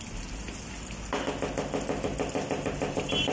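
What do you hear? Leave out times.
Chef's knife rapidly chopping carrots on a plastic cutting board.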